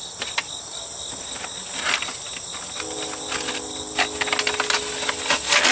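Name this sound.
plastic sheet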